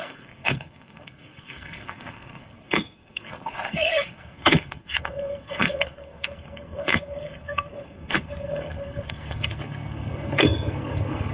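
Machete blade chopping into tree roots at the base of a trunk: sharp single strikes at an uneven pace, roughly one every one to two seconds, with some scraping in the soil between blows.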